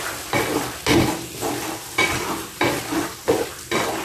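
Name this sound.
stirring pan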